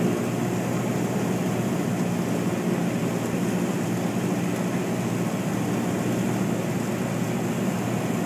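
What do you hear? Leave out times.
Single-engine piston airplane's engine and propeller droning steadily, heard from inside the cockpit on final approach.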